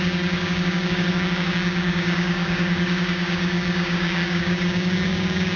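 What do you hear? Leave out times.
DJI F450 quadcopter's four brushless motors and propellers whining steadily in flight, heard close up from the camera on the drone.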